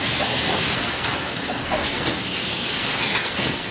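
Steady factory-floor din: machinery running and steel slide rails being handled, with faint voices underneath.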